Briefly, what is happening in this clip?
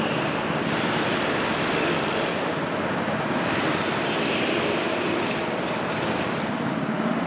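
Several go-kart engines running hard, their pitch shifting up and down as karts accelerate and pass.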